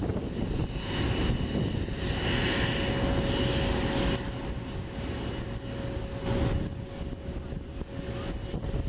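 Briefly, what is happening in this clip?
Airbus A330's jet engines idling after pushback: a steady whine over a low rumble.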